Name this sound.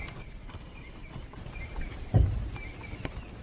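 bird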